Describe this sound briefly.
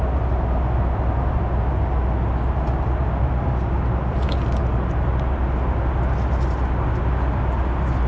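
Steady in-flight cabin noise of a Boeing 737 MAX 8 in cruise: the rush of airflow and the drone of its CFM LEAP-1B engines, with a deep steady hum underneath.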